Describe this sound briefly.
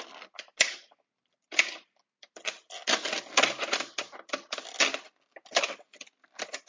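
Crinkling, rustling and tearing of a Pokémon card box's packaging and foil booster packs being handled and opened, in quick irregular bursts with small clicks and knocks.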